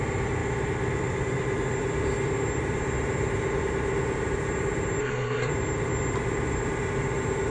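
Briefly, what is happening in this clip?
John Deere 9330 tractor's diesel engine running, heard from inside the cab.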